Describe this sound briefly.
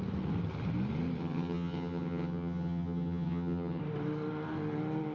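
Engines of several four-cylinder compact demolition-derby cars revving up and down again and again as they drive at one another, with a few bangs of cars colliding.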